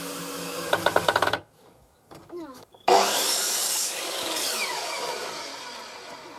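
Cordless drill driving a screw into the timber roof frame, its motor running steadily and ending in a quick rattle of clicks. After a short pause comes a loud burst of noise with a whine that falls in pitch and fades away over a few seconds.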